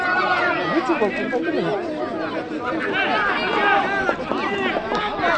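Several people talking and calling out at once, their voices overlapping into chatter with no one speaker standing out.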